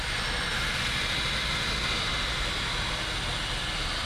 Zhuzhong Station, 新竹縣竹東鎮 - Construction sound
In the station hall, Construction sound